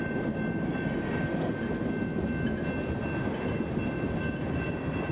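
Freight train's cars rolling past close by: a steady rumble of steel wheels on the rail, with a thin, steady high-pitched ring above it.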